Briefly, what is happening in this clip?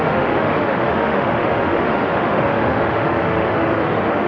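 Ultralight aircraft in flight.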